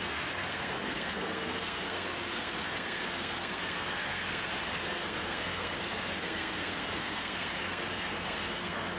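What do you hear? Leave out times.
Liebherr R960 high-reach demolition excavator's diesel engine running steadily under load while its long front breaks into a concrete building, with a continuous crackle and clatter of falling concrete and debris.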